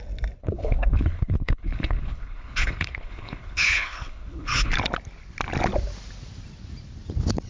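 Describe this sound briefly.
Muffled underwater sound from a GoPro in its waterproof housing: low, irregular rumbling and gurgling of water moving around the camera.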